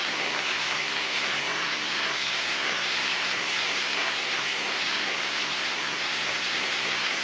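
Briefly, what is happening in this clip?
Hailstorm: hailstones and rain pelting down onto concrete in a loud, steady, dense hiss that does not let up.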